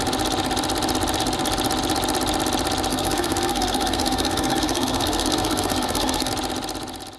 movie projector-02
The sound from our 8mm movie projector, Eumig M, was recorded while showing a film. The sound was recorded rather close (½ m) to the mid of the projector in a well-damped room with a Zoom H4 stereo recorder, mounted on a three-pod.
8mm, film, hobby, movie, projector